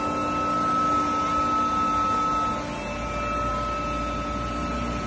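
Full-automatic horizontal cardboard baler running as it compacts a bale: a steady hydraulic pump whine over a machine hum. A high tone in the whine fades out just before the end, while a low rumble grows stronger from about halfway through.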